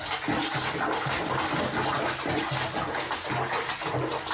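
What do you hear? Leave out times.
Water splashing and sloshing in a basin where a cat is being bathed, a busy, irregular spatter.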